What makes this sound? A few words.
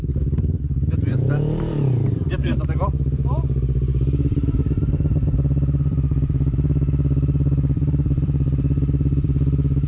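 ATV engine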